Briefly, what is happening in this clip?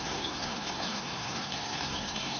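Fish fillet pieces frying in hot oil in a saucepan.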